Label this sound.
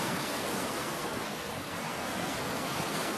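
sea waves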